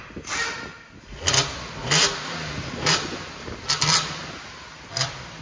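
Audi S5 Sportback's supercharged 3.0 V6, cold and just started, flaring and then blipped in several short revs, heard through a factory facelift exhaust fitted with a Milltek X-pipe.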